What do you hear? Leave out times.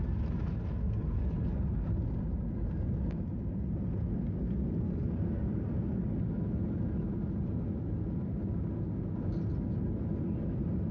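Boeing 737 MAX cabin noise on final approach: a steady rumble of engines and airflow.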